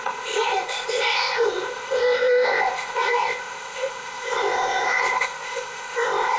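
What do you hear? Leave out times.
A toddler whining and crying in short high-pitched cries, one after another.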